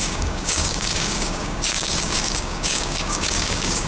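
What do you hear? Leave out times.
Gloved hands pressing and flattening a ball of soft mashed sweet-potato dough: faint, irregular soft squishing and rustling of glove against dough, with scattered small crackles.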